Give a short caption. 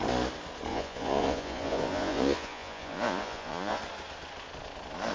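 Two-stroke dirt bike engine revved in short, uneven bursts as it climbs slowly over rocks, the pitch rising and falling with each blip of the throttle and dropping back lower between bursts.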